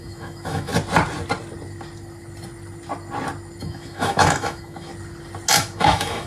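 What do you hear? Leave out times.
Kitchen knife chopping citrus into pieces on a plastic cutting board: irregular sharp knocks of the blade striking the board.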